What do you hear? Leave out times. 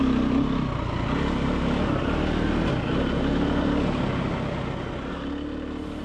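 Husaberg FE350 dirt bike's single-cylinder four-stroke engine pulling under load, its revs rising and falling with the throttle.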